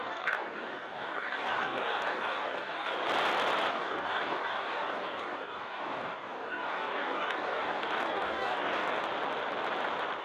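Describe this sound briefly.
A model airplane's motor and propeller running steadily in flight, heard from the onboard camera: a constant whine over a rush of air and wind noise.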